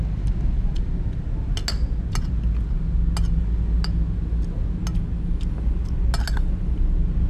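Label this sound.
spoon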